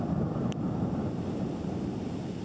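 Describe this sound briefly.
Rolling thunder.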